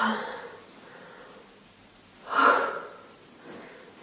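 A woman's two short, sharp breaths close to the microphone, one right at the start and a louder one about two and a half seconds in.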